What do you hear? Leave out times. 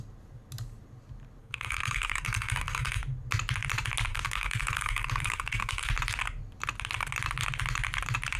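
Typing on a Mr. Suit tenkeyless custom mechanical keyboard: lubed and filmed Alpaca linear switches in a POM plate, gasket-mounted, with PE and plate foam.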